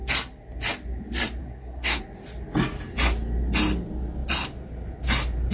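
Aerosol spray-paint can sprayed in short bursts, about two a second, each burst a brief hiss as paint is dusted onto a metal piece.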